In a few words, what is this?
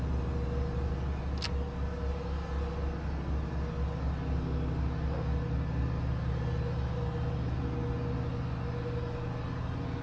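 machine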